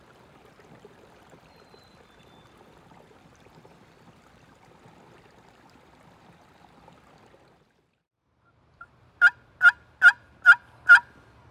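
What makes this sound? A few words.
turkey call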